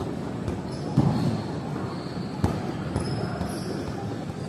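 Futsal play on an indoor court: a ball thuds sharply about two and a half seconds in, with a few fainter knocks, over a steady din of the hall.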